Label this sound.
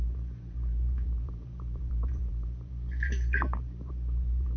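underwater hum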